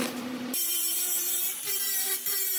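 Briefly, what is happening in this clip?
Sheet-steel tray fabrication.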